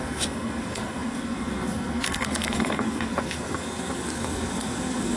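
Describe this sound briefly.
Light clicks and taps of a hex-head sheet metal screw and its driver bit against thin sheet metal as it is being set and started. There are a few single clicks.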